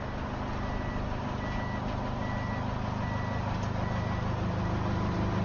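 A snow-covered truck's engine running steadily while its reversing alarm beeps, a short high beep repeating a little faster than once a second.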